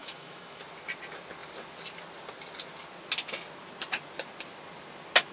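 Scattered light clicks and taps of hands handling a plastic screwdriver housing and small tubes on a tabletop, with one sharper click near the end.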